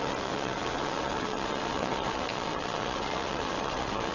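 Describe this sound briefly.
Steady cabin noise inside a parked Kia Sorento: the engine idling and the ventilation fan blowing.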